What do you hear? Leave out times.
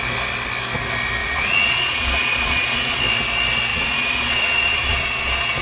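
Electric hand mixer running steadily, its beaters working a thick peanut butter dough in a glass bowl.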